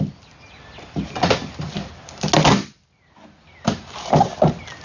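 Cardboard packaging of a table cart being pulled and shifted, with rustling, scraping and a few knocks, two longer scrapes and then a quick cluster of knocks near the end.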